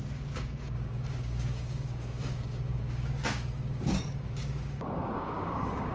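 Steady low hum inside a butcher shop, with a few light clicks and one sharp thump about three and a half seconds in. About four and a half seconds in it gives way to a wider outdoor hiss of street traffic.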